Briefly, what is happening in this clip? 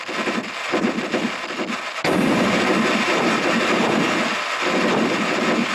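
Sonified seismometer recordings of seven years of California earthquakes, sped up into hearing range: a continuous crackling rumble dotted with many sharp pops. Each pop is an earthquake.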